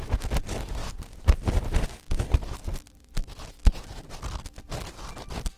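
Close-miked ASMR ear-massage triggers: continuous irregular scratching and rustling on the microphone, broken by soft knocks and low thumps.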